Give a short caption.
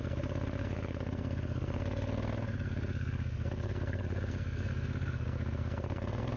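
Honda Africa Twin's parallel-twin engine running under way, its pitch and level rising and falling with the throttle, and dropping off briefly a few times as the rider backs off.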